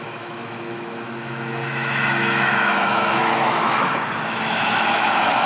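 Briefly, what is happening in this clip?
Traffic passing on the highway.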